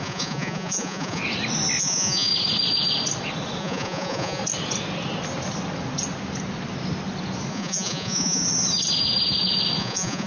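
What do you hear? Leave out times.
Birds chirping: sharp high chirps and a short buzzy trill.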